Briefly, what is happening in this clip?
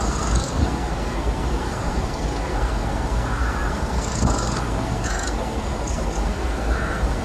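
Short, scattered high calls of a Eurasian wren, with lower, harsher calls in between, over a steady low rumble.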